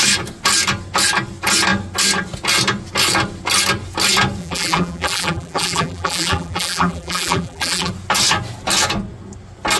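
Hand ratchet clicking as it tightens a nylon lock nut onto a bolt, in an even rhythm of about three clicks a second. It stops about eight and a half seconds in, with one last click a second later.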